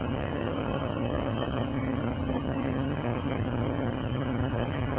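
Loud steady rush of a whitewater river, with the low, even drone of a Caterpillar crawler dozer's diesel engine running underneath as the machine works through the current.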